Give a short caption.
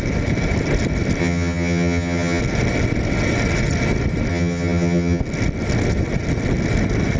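Suzuki GSF600 Bandit's inline-four engine running at road speed under heavy wind rush and buffeting on the microphone.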